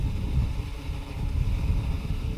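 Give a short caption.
DJI Inspire 1 quadcopter's propellers humming steadily as it descends to land.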